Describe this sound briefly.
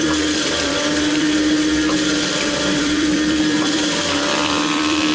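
Electric household flour mill (atta chakki) running, with a steady motor hum over a grinding rush as it mills chana dal into besan.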